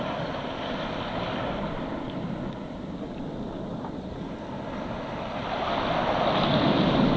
Kefalos, Greece, seachore hydrophones
hydrophones placed in the sand of seachore
12 April 2016, 14:00